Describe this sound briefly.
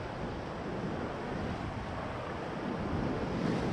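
Whitewater river rapids rushing and churning around a paddle raft in a steady wash of noise.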